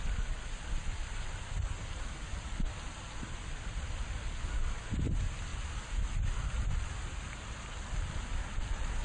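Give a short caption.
Wind buffeting the microphone in uneven low rumbles over a steady hiss.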